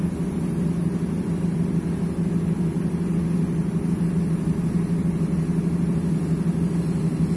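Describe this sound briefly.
A machine running with a steady low drone, like an engine.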